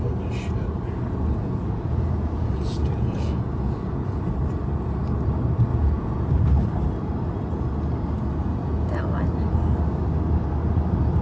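Steady engine hum and tyre noise inside the cabin of a moving car.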